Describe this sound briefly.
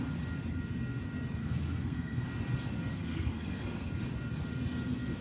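Freight train of autorack cars rolling past.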